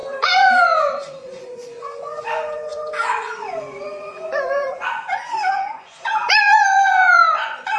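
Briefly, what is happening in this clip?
French poodle puppy howling over and over, a long run of howls that each start high and slide down in pitch.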